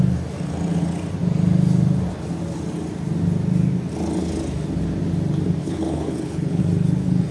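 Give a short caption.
A domestic cat purring steadily while being stroked.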